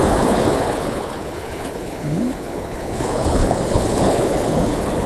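Ocean surf breaking and washing up the sand, with wind buffeting the microphone. The surf swells louder at the start and again about three and a half seconds in.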